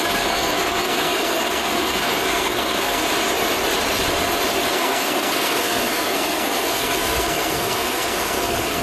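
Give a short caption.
Single turboprop engine of a T-6A Texan II running at taxi power with a steady whine.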